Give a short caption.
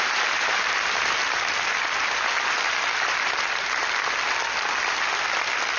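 Large audience applauding steadily and without a break, a long ovation welcoming an introduced guest.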